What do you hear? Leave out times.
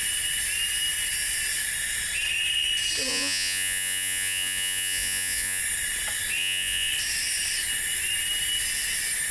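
Tropical forest insects calling.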